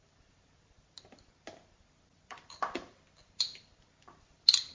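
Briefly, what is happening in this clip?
Metal spoon scraping a plastic bowl and pushing tiny fish into a glass jar: irregular scrapes and taps, a few of them short ringing clinks of the spoon against the jar's glass.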